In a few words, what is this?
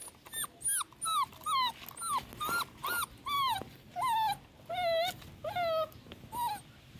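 puppy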